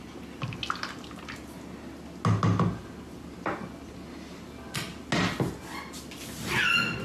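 Stainless steel soup pot and spoon being handled on the stovetop: scattered light clinks and knocks, a duller knock about two seconds in, and two sharp clacks a little after four and a half seconds in. A brief pitched sound follows near the end.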